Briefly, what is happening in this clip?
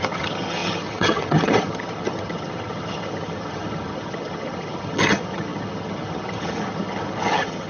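Hands handling die-cut cardstock pieces and a glue bottle on a craft mat.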